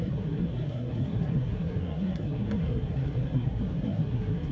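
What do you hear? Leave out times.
Airliner cabin noise in flight: the jet engines and airflow make a steady low drone, with a constant hum from the engines laid over it.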